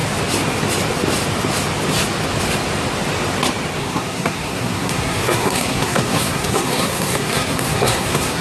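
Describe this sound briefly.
Hands fitting a new oil filter and its cap into a truck engine's oil filter housing.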